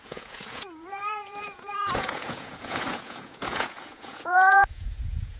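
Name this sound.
baby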